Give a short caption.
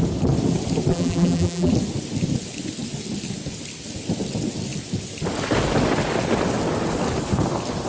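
Steady heavy rain with a thunderstorm.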